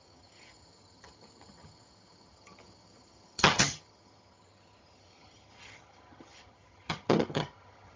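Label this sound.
nail gun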